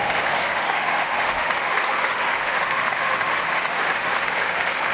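Theatre audience applauding: dense, even clapping from a large crowd, kept up at a steady level.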